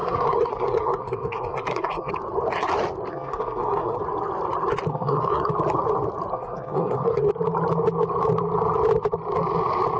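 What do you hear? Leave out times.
A boat's engine and propeller running steadily, heard underwater and muffled, with a few scattered knocks.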